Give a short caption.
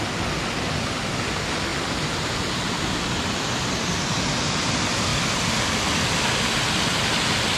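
Waterfall pouring over a rock ledge into a plunge pool: a steady, full rush of falling water.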